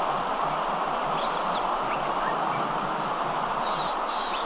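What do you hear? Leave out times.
Outdoor ambience from a waterhole webcam: a steady background hiss with many short, high bird chirps and calls scattered through it.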